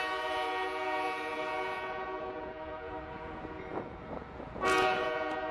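Canadian Pacific Holiday Train's diesel locomotive air horn sounding two long blasts, a chord of several notes, the second starting about four and a half seconds in. Under it runs the rumble of the train's freight cars rolling past.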